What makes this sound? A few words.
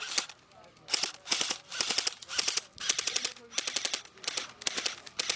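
airsoft rifle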